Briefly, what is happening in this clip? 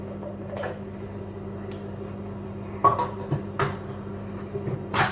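A steady low hum under scattered light clicks and clattering knocks.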